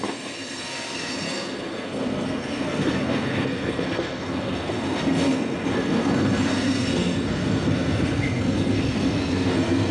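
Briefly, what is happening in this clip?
Covered hopper freight wagons rolling past on the rails, their wheels squealing in several high steady tones that shift in pitch, over the rumble and clatter of the wheels.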